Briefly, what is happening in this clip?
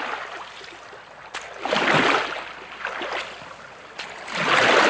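Rowboat moving through water.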